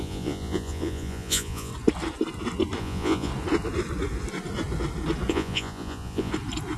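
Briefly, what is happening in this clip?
Macarons being chewed and bitten close to the microphone, with sharp crackles scattered throughout as the crisp shells break.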